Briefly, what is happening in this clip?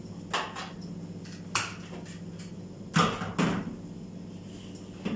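Irregular clicks and knocks of kitchenware being handled and set down, some in quick clusters, as a food processor's bowl and lid are put together on the counter, over a steady low hum.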